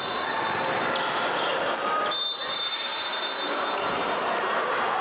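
Sounds of a basketball game in an echoing gym: the ball bouncing and players and spectators calling out. Two long high squeals stand out, one at the very start and one from about halfway in.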